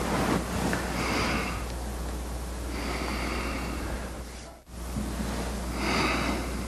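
A person's heavy breathing through the nose, three slow audible breaths, over a low steady hum of room tone.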